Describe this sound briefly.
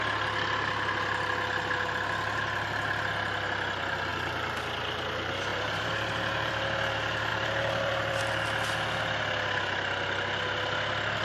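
Tractor diesel engine running steadily under load while pulling a spring-tine cultivator through dry soil. Its pitch wavers slightly up and down.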